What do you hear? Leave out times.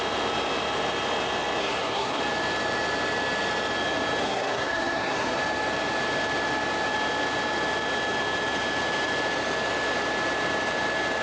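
Helicopter in flight heard from inside the cabin: a steady rush of engine and rotor noise with several steady whining tones on top.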